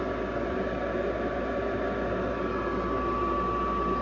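The newly installed draft inducer motor on a Rheem gas furnace, running steadily at start-up, with a steady high whine that grows stronger near the end.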